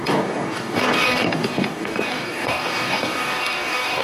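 Chalk writing on a blackboard: short scratchy strokes and a few sharp taps as symbols are written, the longest stroke about a second in, over a faint steady electrical hum.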